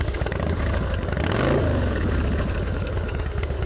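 A 2002 Harley-Davidson Fat Boy's carbureted Twin Cam 88 V-twin idles just after starting right up. The engine speed rises and falls once about one and a half seconds in.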